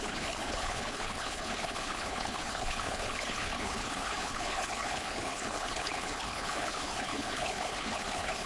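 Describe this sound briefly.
A shallow stream running over rocks, a steady, even water sound.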